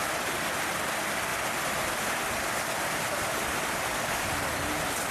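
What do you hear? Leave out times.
Steady rushing background noise, an even hiss with no distinct sounds standing out.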